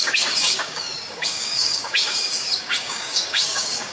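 Repeated short, high-pitched chirping calls, about two or three a second, with a quick trill about a second in.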